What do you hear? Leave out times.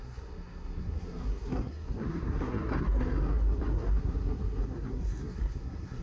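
A road vehicle passing.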